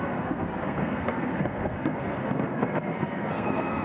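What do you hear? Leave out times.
Large fireworks display: many shells bursting in quick succession, a dense, unbroken run of bangs and crackles with no gaps.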